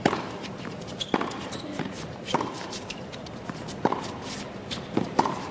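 Tennis ball struck back and forth with racquets in a doubles rally: a sharp pop roughly every second, about six strikes, with players' footsteps on the court between them.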